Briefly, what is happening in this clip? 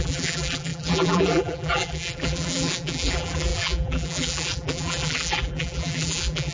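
Crinkling and rustling of the thin protective plastic film on a diamond-painting canvas as it is smoothed flat with a spatula, with irregular small crackles throughout.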